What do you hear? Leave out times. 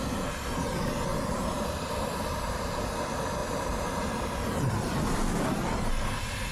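Brazing torch flame hissing steadily while heating the compressor's brazed line joints to unsweat them, with nitrogen flowing through the lines.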